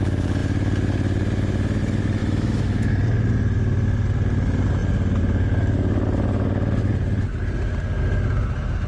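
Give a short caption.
Honda Africa Twin Adventure Sports' parallel-twin engine running on the move, heard from the rider's seat.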